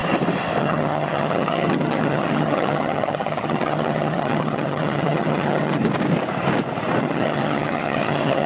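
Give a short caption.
UH-60 Black Hawk helicopter hovering low, its rotor and turbine engines running loud and steady.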